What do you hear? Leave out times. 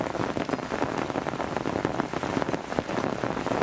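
Steady rain falling, a dense patter of individual drops.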